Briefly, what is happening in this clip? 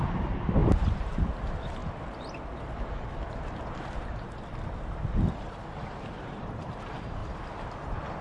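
Wind gusting across an action camera's microphone, a rough, uneven low rumble, with a few short knocks from handling the rod and camera.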